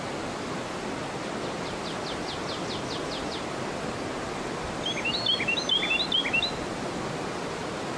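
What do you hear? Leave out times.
Steady rush of river water pouring over a dam weir.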